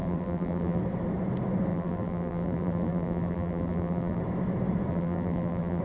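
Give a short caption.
Steady road and engine noise inside a car cruising on a freeway at about 55 to 63 mph.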